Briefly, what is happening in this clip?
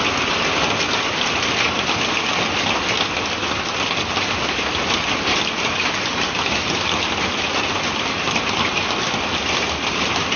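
Hail and heavy rain pelting down on a corrugated roof and the ground. It makes a dense, steady clatter of countless small impacts that does not let up.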